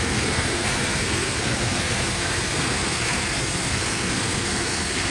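Steady hiss of steam from the 1856 Harvey & Co. Bull engine, a Cornish steam pumping engine, while it runs under steam.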